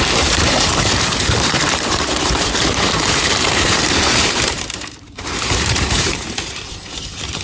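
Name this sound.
paper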